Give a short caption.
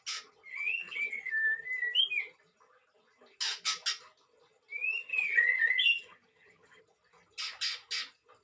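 White-rumped shama (murai batu) singing while in moult.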